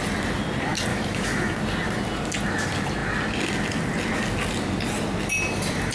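Eating rice by hand from a stainless-steel plate: fingers mixing and squishing rice and fried fish, with a few light clicks against the plate and, about five and a half seconds in, a sharper tap that rings briefly on the steel.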